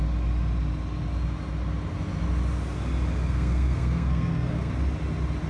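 Low steady rumble with a faint steady hum over it.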